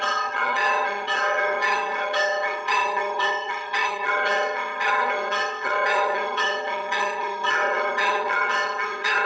Epar.Od. Triantarou-Falatadou, Tinos, Greece - bell ringing